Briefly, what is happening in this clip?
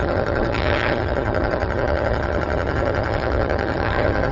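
Small electric motor humming steadily as it runs the DIY used-engine-oil burner, with a few brief hisses over the hum.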